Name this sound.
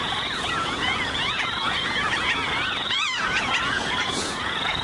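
birds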